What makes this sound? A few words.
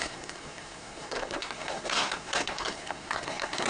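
hands on console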